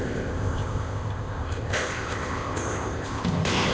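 Badminton rackets striking the shuttlecock in a rally: a sharp crack about two seconds in and another, louder one near the end, with a low thud just before it.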